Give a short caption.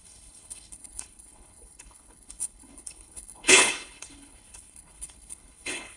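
Close-up crunching and chewing of crispy-battered fried tofu stuffed with meatball.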